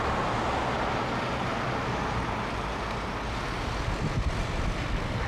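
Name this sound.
ambience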